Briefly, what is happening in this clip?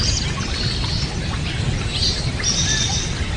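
Many birds chirping and calling: short high calls overlapping one after another over a steady low rumble, like a forest bird chorus.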